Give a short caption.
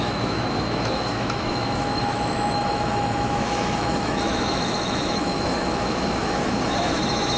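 Steady interior noise of a SEPTA Regional Rail passenger car: a low rumble and hiss with a constant mid-pitched whine.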